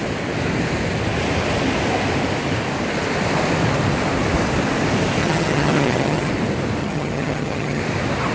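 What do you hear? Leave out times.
Sea surf washing against a rocky shore.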